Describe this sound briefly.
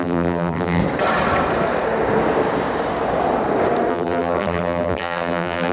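Rink sounds from a hockey game in an echoing hall.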